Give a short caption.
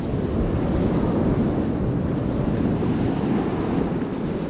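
Shallow surf washing and foaming close to the microphone, a steady rushing noise, with wind buffeting the microphone.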